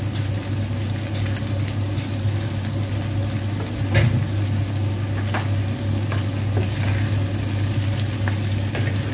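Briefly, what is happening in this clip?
Chicken pieces and potato slices sizzling steadily as they fry in a pan, with a few sharp clicks of the metal spoon and wooden spatula knocking against the pan as the food is stirred, over a steady low hum.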